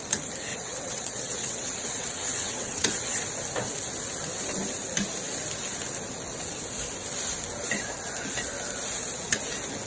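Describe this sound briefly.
Rice sizzling as it fries in a metal wok: a steady high hiss. A slotted metal spatula stirs it, scraping and clicking against the pan a few times.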